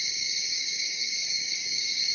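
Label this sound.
cicada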